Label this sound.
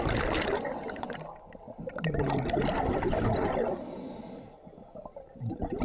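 scuba bubbles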